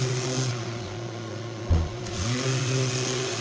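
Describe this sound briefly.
Random orbital sander with 150-grit paper running on a wooden panel, hooked to a dust-extractor hose. Its motor pitch dips and recovers several times as it is worked.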